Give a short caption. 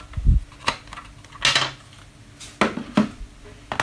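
A series of sharp clacks and clatters of hard objects, about five in all.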